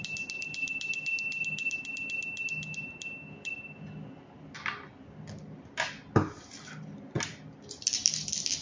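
Small hand bell rung rapidly, its clapper striking many times a second over a steady high ring, stopping a little over two and a half seconds in. A few light knocks follow, then near the end a loud rattling burst of dice being rolled on a table.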